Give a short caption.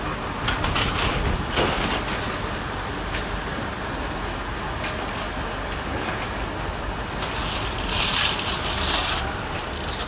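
Outdoor street ambience: a steady low rumble of traffic with scattered knocks and clicks and faint indistinct voices.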